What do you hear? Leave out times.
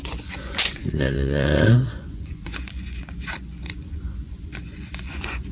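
Hockey trading cards and their packaging being handled: a scattered run of light clicks, scrapes and rustles.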